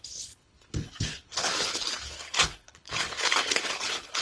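Clear plastic bag of embroidery floss being handled and pressed flat, crinkling and crackling, with a few soft knocks about a second in.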